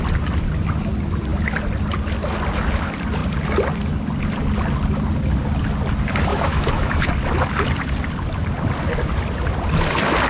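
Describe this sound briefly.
Rain and water lapping at a jetty.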